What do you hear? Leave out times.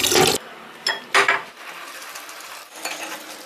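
Wire whisk clicking against a glass bowl of dry gram flour.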